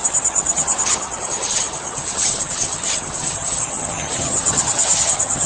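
Insects trilling outdoors in a steady, high-pitched pulsing buzz that cuts off suddenly near the end.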